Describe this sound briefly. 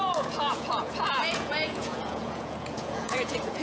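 Pickleball paddles striking a plastic pickleball.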